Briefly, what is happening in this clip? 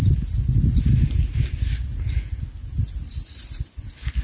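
Low, uneven rumbling noise on the microphone, with no clear events in it.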